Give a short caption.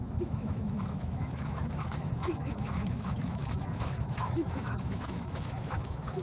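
Running footsteps of a person and a dog on thin crusty snow over frozen grass: a quick, irregular run of soft crunches and ticks.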